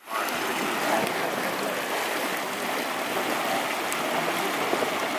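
Shallow warm-spring stream rushing and rippling over stones close by. The sound is a steady, even water noise that starts suddenly just after the beginning.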